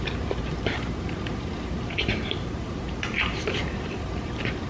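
Close-miked chewing with soft, wet mouth clicks and lip smacks, a few at a time, while eating a seafood boil.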